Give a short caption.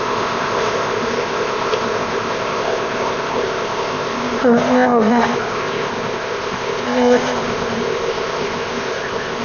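Loud, steady buzzing hum of a honey bee colony, a swarm freshly put into a hive box and milling over the frames.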